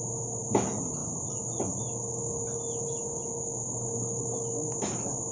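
Steady high-pitched drone of insects, with a few light knocks, about four in all, as the pipe is handled.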